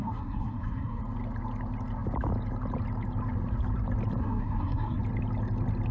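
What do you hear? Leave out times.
Muffled water noise of a koi pond heard from below the surface, over a steady low hum, with a few sharp knocks.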